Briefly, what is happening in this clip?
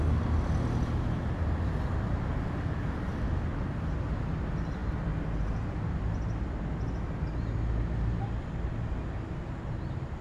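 City street traffic: a steady rumble of cars, with no single vehicle standing out.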